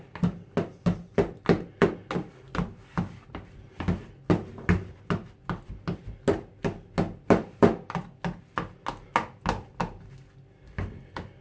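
A knife chopping peeled hard-boiled eggs in a plastic bowl: repeated sharp knocks of the blade against the bowl, about three a second, with a brief lull near the end.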